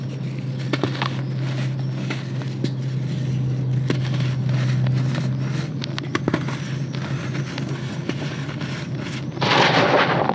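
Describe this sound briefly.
Dry red dirt crumbling in the hands: lumps and slabs snapping with scattered sharp cracks.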